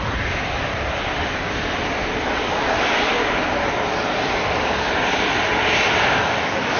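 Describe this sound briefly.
Airbus A220-300's Pratt & Whitney PW1500G geared turbofan engines running at taxi power as the jet rolls past.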